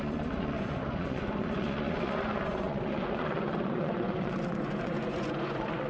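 AH-64D Apache attack helicopter in aerobatic flight: a loud, steady, fast chopping of the main rotor blades over the hiss of the engines.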